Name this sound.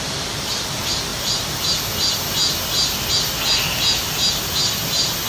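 insect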